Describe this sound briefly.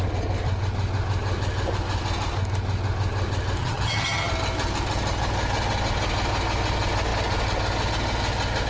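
Heavy diesel engine idling steadily, a deep even rumble.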